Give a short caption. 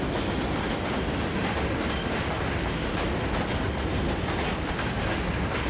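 Kawasaki R68A subway cars rolling into an elevated station, with a steady rumble and wheels clattering over the rail joints.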